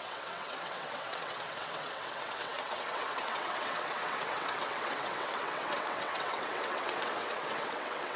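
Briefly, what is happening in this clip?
Gauge 1 model train rolling along garden track: a steady rumble of metal wheels on rail with a light clicking as the long rake of Wagons-Lits coaches runs past.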